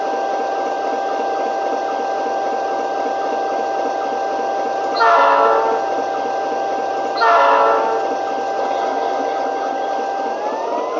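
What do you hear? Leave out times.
QSI Titan Q3 model-train sound decoder playing a GE FDL-16 diesel prime mover through a small speaker.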